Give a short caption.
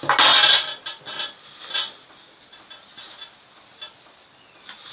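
Large steel drawing compass being handled and repositioned on a plywood board: metal clinks and knocks as its legs are adjusted and set down.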